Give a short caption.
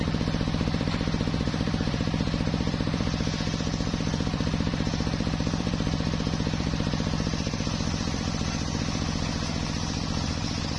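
Homemade circular sawmill running with its large blade spinning free, not cutting. It makes a steady mechanical hum with a constant low tone from the blade and its drive.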